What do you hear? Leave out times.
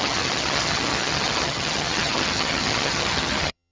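Tall waterfall pouring down a rock face.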